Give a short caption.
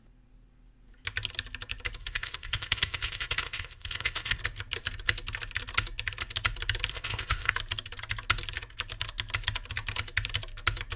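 Typing on a Mistel Barocco MD770 split mechanical keyboard with tactile Cherry MX RGB Brown switches, thick double-shot PBT keycaps and a metal mounting plate: a dense, unbroken clatter of keystrokes.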